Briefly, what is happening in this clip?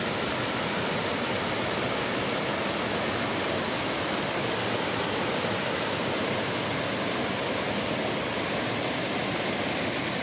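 Waterfall rushing over rock ledges: a steady, unbroken roar of falling and splashing water.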